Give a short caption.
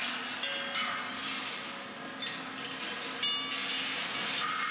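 George Rhoads's 1974 Electric Ball Circus, a rolling-ball kinetic sculpture, running: balls clatter and click along its wire tracks and through its mechanisms, with frequent short ringing tones from struck metal pieces at several pitches, over a steady low hum.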